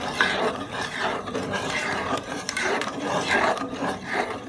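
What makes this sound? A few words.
spoon stirring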